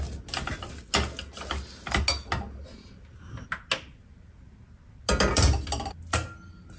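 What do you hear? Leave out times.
Silicone spatula stirring and pressing choux pastry dough against a stainless steel saucepan, cooking the flour paste: irregular soft scrapes, taps and knocks on the pan.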